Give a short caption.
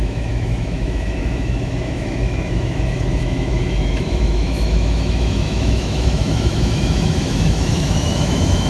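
Steady low rumble and hum of a McDonnell Douglas MD-88 heard from inside the cabin, its rear-mounted Pratt & Whitney JT8D turbofans running as it taxis.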